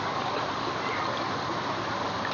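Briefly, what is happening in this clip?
Minn Kota Endura 30 electric trolling motor pushing the canoe along at a steady speed: a faint steady whine over an even hiss of the boat moving through water, with a few faint ticks.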